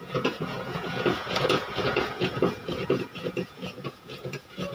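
Screwdriver working a mounting screw of a microwave oven's magnetron: a run of faint, irregular metal clicks and scrapes, with one louder click about one and a half seconds in.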